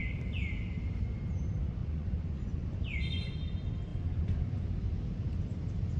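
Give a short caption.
A bird calling again and again: about a dozen short calls, each sliding down in pitch, some in quick pairs, over a steady low background rumble.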